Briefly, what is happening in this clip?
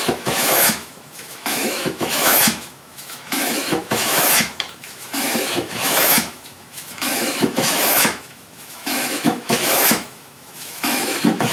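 Wooden jack plane with a bird's-eye maple body and a 2-inch Pinnacle blade shaving a board: about eight long hissing cutting strokes with short pauses between them, each stroke peeling off a curled shaving.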